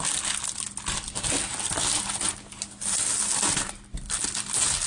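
Clear plastic wrapping crinkling as a rolled diamond painting canvas is handled, in irregular spells of rustling with brief pauses.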